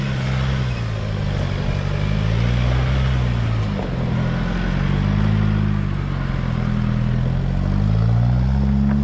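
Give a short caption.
Nissan Patrol Y62's petrol V8 engine working up a steep off-road hill climb, its revs rising and falling several times as the driver feeds the throttle on and off.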